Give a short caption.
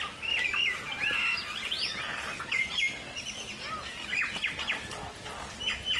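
Small birds chirping and calling over and over in quick, varied notes.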